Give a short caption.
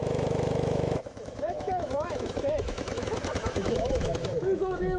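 An electric gel blaster firing long full-auto bursts, its gearbox running with a steady whine.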